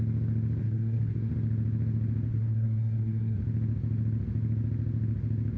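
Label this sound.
motorcycle exhaust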